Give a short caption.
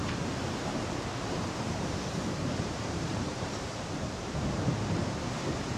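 Steady rushing noise of wind and water, even and unbroken.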